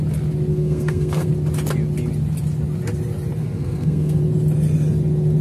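Cabin noise of a jet airliner rolling along the runway after touchdown: a steady engine hum and rumble with a low drone, a few short clicks and rattles, and a step up in loudness about three and a half seconds in.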